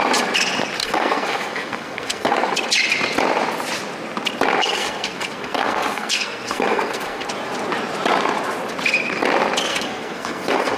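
Tennis ball in a baseline rally on a hard court: sharp racquet strikes about every second and a quarter, alternating from end to end, with the ball's bounces between them and brief shoe squeaks on the court surface.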